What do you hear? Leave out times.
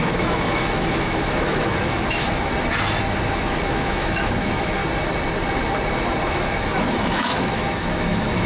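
Steady roadside street ambience: a continuous traffic and engine hum with faint background voices, and a few short knocks.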